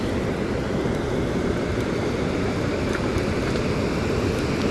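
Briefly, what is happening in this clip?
Wind buffeting the microphone in a steady low rumble, over the rush of fast-flowing river water.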